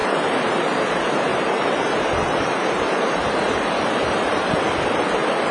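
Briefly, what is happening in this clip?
Small river rushing over rocky rapids: a steady, even sound of running whitewater.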